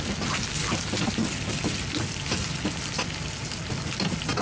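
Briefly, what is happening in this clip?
Pork belly and whole garlic cloves sizzling in their own rendered fat in a steel wok, with a metal ladle repeatedly clanking and scraping against the pan as the meat is stirred.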